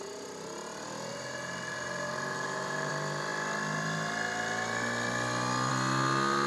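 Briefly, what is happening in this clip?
Yamaha 2 hp two-stroke outboard motor opening up from idle.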